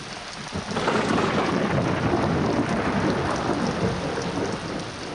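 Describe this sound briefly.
A large flock of white cockatoos screeching together as a dense, continuous din.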